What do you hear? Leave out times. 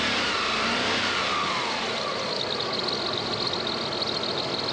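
Toyota 1UZ-FE V8 running on its new fuel pump.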